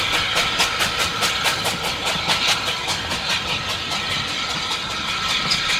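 2 ft narrow-gauge steam train moving off along the line, with an even run of clicks, about four or five a second, over a steady rumble and hiss.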